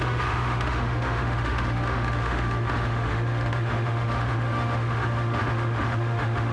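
ATV engine running at a steady cruising speed, a constant low hum with no revving or gear changes.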